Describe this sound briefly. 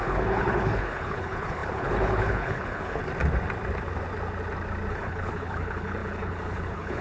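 A 2017 Ford Ranger Wildtrak's diesel engine runs at low revs as the lifted truck crawls through a muddy, water-filled rut.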